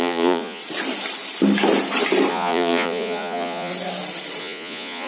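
A metal slotted spoon scrapes and stirs tomato-onion masala frying in oil in an aluminium pot, in a run of strokes. The stirring stops about two and a half seconds in, and the masala goes on sizzling steadily.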